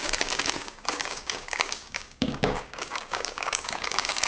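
Clear plastic wrapping crinkling as a Canon Selphy photo-printer ink cassette is pulled out of it, in quick irregular crackles with a couple of short pauses.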